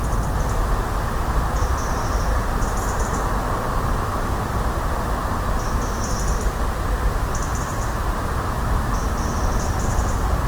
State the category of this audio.
Soundscapes > Nature